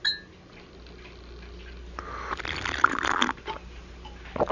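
A drink sucked up through a straw from a glass bottle: a slurping rush of liquid lasting about a second midway through. A brief high beep sounds just after the start.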